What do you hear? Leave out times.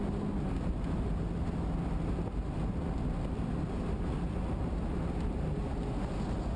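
2001 Honda S2000's stock-exhaust four-cylinder engine heard from inside the cabin with the top up, accelerating onto the interstate.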